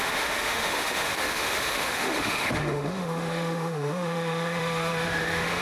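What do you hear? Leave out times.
Onboard sound of a Kyosho Inferno MP5 radio-controlled buggy driving on grass and dirt. Its drivetrain holds a steady low tone when it is slow and gives a rising whine as it accelerates, several times over, above a constant rough rumble from the ground.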